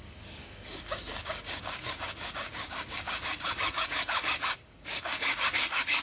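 Handheld hacksaw blade sawing through a PVC pipe in rapid back-and-forth strokes, about five a second. The sawing starts about half a second in, stops briefly about four and a half seconds in, then carries on.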